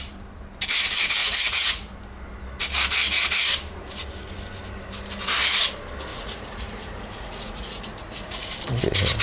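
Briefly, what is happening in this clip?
Polyurethane foam block being hand-sanded with a sanding block.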